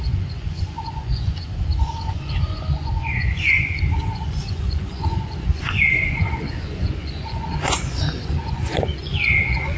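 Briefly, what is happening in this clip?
Outdoor birdsong.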